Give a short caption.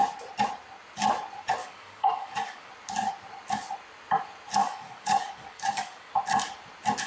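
Chef's knife chopping fresh parsley on a wooden cutting board.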